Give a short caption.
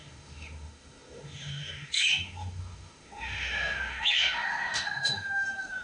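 Budgerigars chirping and chattering.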